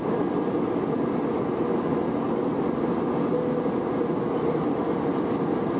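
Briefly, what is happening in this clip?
Steady cabin noise of an Airbus A320-200 in flight, heard inside the cabin by the wing: an even drone of engines and rushing air with a constant low hum.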